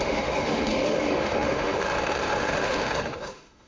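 Bench drill press motor running faintly while its bit bores through maple handle scales. The sound cuts off about three seconds in.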